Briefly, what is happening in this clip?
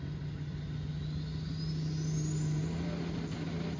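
Semi-truck diesel engines at full load pulling a sled.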